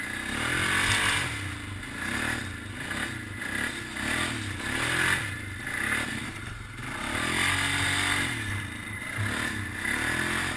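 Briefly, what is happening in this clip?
ATV engine running on a rough trail, its pitch rising and falling with the throttle, with scattered knocks from the machine over the ground.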